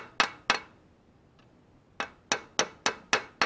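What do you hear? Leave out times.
Hammer blows on a 22 mm socket used as a driver, tapping a pilot bearing into its bore at the centre of the flywheel.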